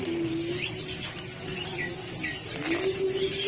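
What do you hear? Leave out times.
Caged songbirds chirping all around: short, high, scattered chirps over a steady low hum. A few brief rustles come from a cardboard box being handled and opened.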